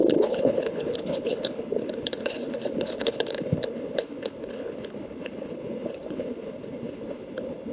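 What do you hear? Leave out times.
Irregular crunching, snapping and crackling of footsteps through dry twigs and brushwood, mixed with clicks of the phone being handled.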